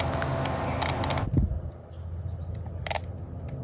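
Plastic rotary dial of a mechanical 24-hour plug-in timer being turned by hand to set the time, giving scattered sharp clicks. A steady background hiss cuts off about one and a half seconds in.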